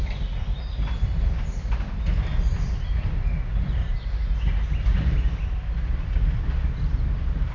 park Pszczelnik, Siemianowice Śląskie - park ambience /w levelling works
lorries going back and forth, dumping rubble and levelling it, near park Pszczelnik, Siemianowice Śląskie
(Sony PCM D50, DPA4060)
Siemianowice Śląskie, Poland, 21 May 2019